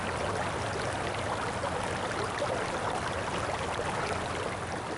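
Steady hiss full of fine crackles, like rain or running water, fading out near the end.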